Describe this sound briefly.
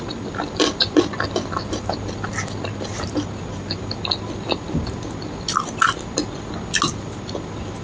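Close-miked chewing and mouth sounds of a person eating rice and egg curry by hand: soft, wet clicks and smacks scattered irregularly, a few at a time with short pauses between.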